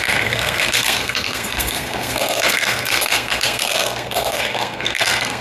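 Marbles rolling and rattling down a plastic marble run, a dense clatter of clicks against the plastic track and funnel, with louder clusters every second or so.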